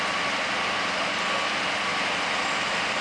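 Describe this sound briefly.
An ambulance's engine idling steadily with a constant low hum.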